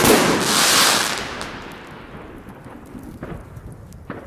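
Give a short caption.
Cairo Crackling consumer firework going off.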